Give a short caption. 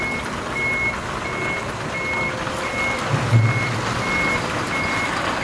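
Large bulk tanker truck's diesel engine running as it manoeuvres.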